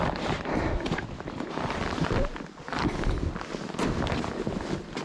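Footsteps in snow on a steep mountain trail, an uneven run of short crunching steps with some rustle of gear.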